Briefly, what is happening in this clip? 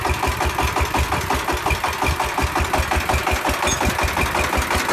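Engine of a homemade miniature well-drilling rig chugging steadily at idle, an even, fast knocking like a small single-cylinder diesel.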